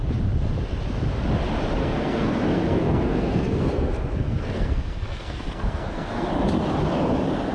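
Sea waves washing in over a sandy shore, with wind rumbling on the microphone.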